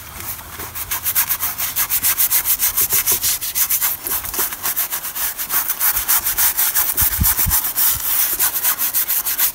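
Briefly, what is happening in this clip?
Brush scrubbing oil paint onto a stretched canvas in quick, scratchy strokes.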